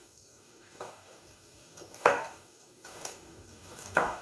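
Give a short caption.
Kitchen knife slicing carrots on a wooden chopping board.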